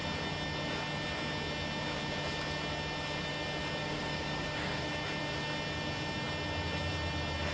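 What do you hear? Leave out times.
Steady low electrical mains hum on the recording, with faint, brief scratches of a pen sketching on paper.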